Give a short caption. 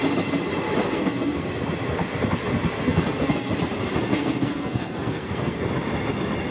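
Locomotive-hauled regional passenger train at a station.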